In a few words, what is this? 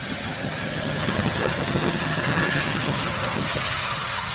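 model train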